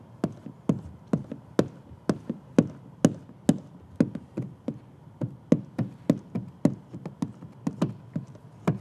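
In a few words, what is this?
squeegee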